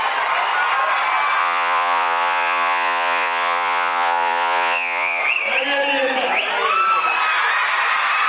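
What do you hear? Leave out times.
A theatre audience cheering and whooping, many voices shouting and screaming over one another at a steady level.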